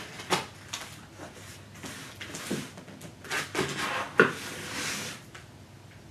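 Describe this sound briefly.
Cardboard boxes being handled on a tabletop: irregular rustling and scraping of cardboard with a few sharp knocks, as a tape-sealed shipping carton is set down and its flaps are pulled open.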